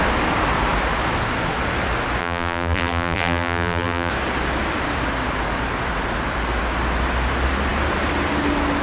Perugia, Italia - the mouth of the Kennedy tunnel
same spot of the previous recording the day after with different mics
Perugia, Italy, 22 May 2014, ~15:00